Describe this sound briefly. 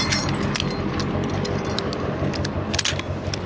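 Tow truck engine idling steadily.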